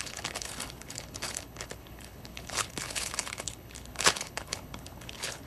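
A charm's small wrapper crinkling and rustling as it is opened by hand, with a louder crackle about four seconds in.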